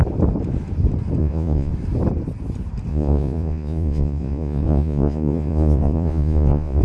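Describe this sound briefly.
Wind buffeting the phone's microphone as the bicycle rides along, a steady low rumble. A car passes on the road alongside.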